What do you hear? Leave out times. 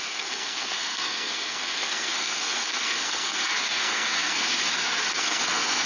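Road vehicles driving past on a wet road: engine noise and tyre hiss on the wet surface.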